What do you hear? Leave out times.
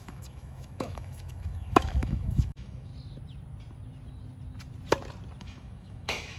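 Tennis ball struck by a racket on a hard court, each hit a sharp crack. A quick run of strokes in a rally comes first.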